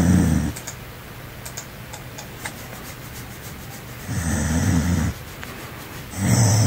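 A dog's low, purr-like rumble while it is stroked, a contented sound. It comes three times, each rumble lasting about a second: at the start, about four seconds in, and about six seconds in.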